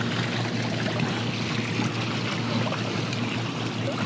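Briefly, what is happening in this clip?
Enhulk handheld cordless pool vacuum running in the water behind the pool steps: a steady rush of churning water with a low hum under it, starting and stopping abruptly.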